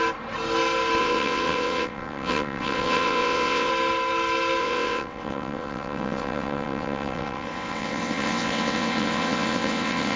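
Chime whistle of a 7½-inch gauge live-steam model locomotive blowing two-note blasts in a long, long, short, long pattern, the grade-crossing signal. After that comes the steady running noise of the moving train.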